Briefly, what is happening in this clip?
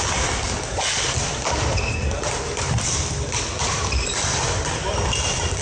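Badminton rally in a large echoing sports hall: rackets striking the shuttlecock in a run of sharp hits, with brief squeaks of shoes on the court floor and a steady murmur of voices from around the hall.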